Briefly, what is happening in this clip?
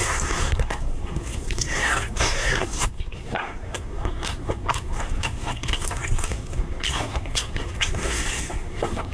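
Close-miked eating of braised meat on the bone.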